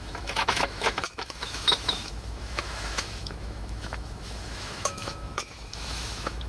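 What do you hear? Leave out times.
Metal spoon and camp cooking utensils clinking and knocking as they are handled.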